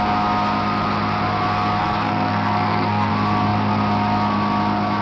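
Walk-behind plate compactor running steadily, its small engine droning evenly as the vibrating plate packs a quarter-minus gravel sub base.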